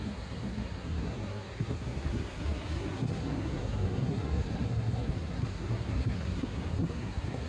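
Small surf waves washing in over shallow water on a sandy beach, a steady rushing hiss, with wind buffeting the microphone in low rumbles and a few sharper gusts.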